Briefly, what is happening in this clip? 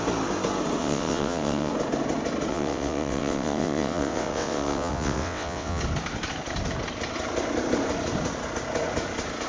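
Dirt bike engine running as it is ridden over a rough forest trail, the revs rising and falling unevenly.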